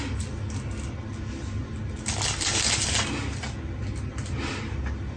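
Clear plastic wrapping around a stack of trading cards crinkling and rustling as the cards are handled and taken out of it, with a louder spell of crackling about two seconds in.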